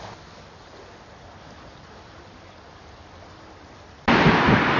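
Shallow brook water flowing faintly and steadily through a concrete channel. About four seconds in, a much louder, even rushing noise cuts in abruptly.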